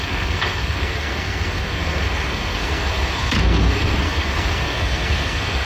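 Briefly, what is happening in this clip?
A door handles and latches.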